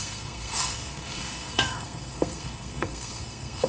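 A wooden spoon stirring sautéed onion, celery and carrot in a steel braising pan, the vegetables sizzling steadily as the white wine cooks down. Several short scrapes of the spoon, and a sharp knock with a short ring about halfway through.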